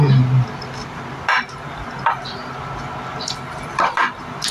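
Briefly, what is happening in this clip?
Eating by hand from ceramic bowls: a scattering of sharp clicks and light clinks, about a dozen in all.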